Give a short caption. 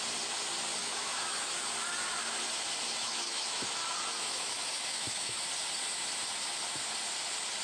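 Summer cicadas droning steadily at a high pitch.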